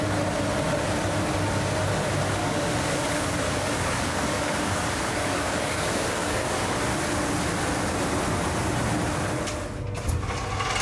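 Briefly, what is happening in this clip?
Steady rushing hum of the running equipment inside an EuroSprinter class 120 electric locomotive's machine room.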